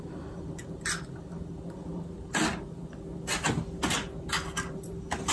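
Light clicks and taps of an eggshell and kitchen things being handled beside a frying pan, one sharper click about two seconds in and a run of softer taps near the end, over a low steady hum.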